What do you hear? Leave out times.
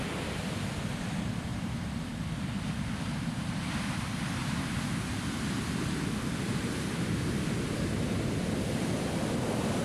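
Heavy Atlantic surf breaking and washing up a sandy beach: a continuous loud rush of white water that swells and eases as successive waves break.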